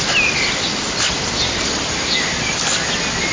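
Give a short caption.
A Doberman sniffing at a hole in the soil with its nose pushed in, in short scattered sniffs.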